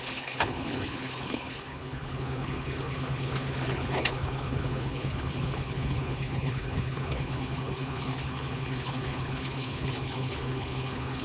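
Diesel engine of a Pak-Mor rear-loader garbage truck running steadily, stepping up louder about a second in and holding there, with a few sharp knocks. The sound cuts off abruptly near the end.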